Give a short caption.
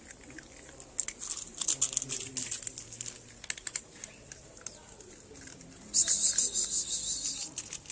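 Cats crunching dry kibble.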